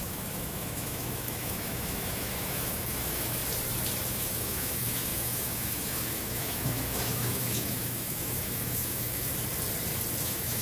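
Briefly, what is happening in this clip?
Shower running.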